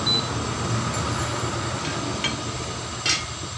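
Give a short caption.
Sharp metallic clinks and taps from a tyre lever working the steel rim and split lock ring of a truck wheel, coming in clusters.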